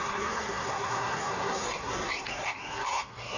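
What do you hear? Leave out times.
Lorry air horns sounding again and again, in long held chords, as a line of truck tractor units drives past with engines running.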